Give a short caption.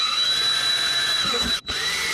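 Cordless drill boring a rivet hole through an aluminum hinge plate into the plastic storage lid.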